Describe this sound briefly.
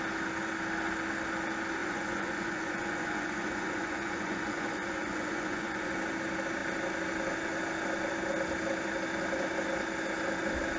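Wood lathe running steadily, a constant motor hum, while a paper towel is held against the spinning pen blanks to apply a friction polish.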